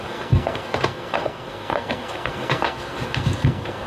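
Irregular clicks, knocks and a few dull thumps of plastic and metal chainsaw parts being handled and fitted together by hand.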